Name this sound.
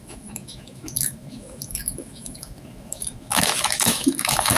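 chewing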